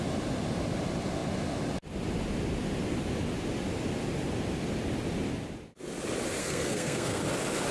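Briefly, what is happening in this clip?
Ocean surf washing in, a steady rush of breaking waves.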